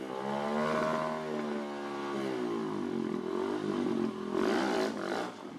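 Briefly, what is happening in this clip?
Off-road dirt bike engine revving hard, its pitch climbing and dropping back over and over.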